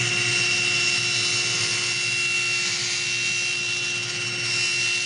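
Table saw running with a steady whine and hiss as its blade rips through a thin plywood panel, 1/8-inch Baltic birch faced with paper-backed walnut veneer, fed by a push block.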